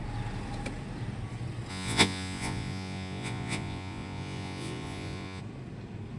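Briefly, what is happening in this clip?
Small plastic clicks and taps as an aftermarket push-button switch is pressed into a blank slot in a car's dashboard switch panel.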